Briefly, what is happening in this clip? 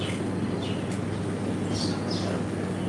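Small birds chirping, many short high calls scattered throughout, over a steady low background hum.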